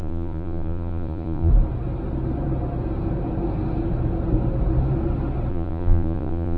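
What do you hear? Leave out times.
Honda Civic driving: a steady rumble of engine and road noise, with a few short low thumps at irregular intervals.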